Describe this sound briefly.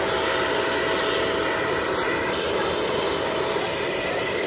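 Steady jet aircraft engine noise across the airport apron.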